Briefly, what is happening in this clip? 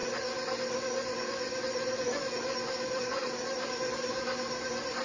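Electric stand mixer running steadily with a constant motor whine, mixing flour and cold water into dough.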